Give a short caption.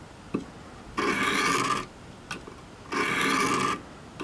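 Craftsman Barlow pocket knife's main blade drawn across the coarse stone of a Smith's Tri-Hone sharpener.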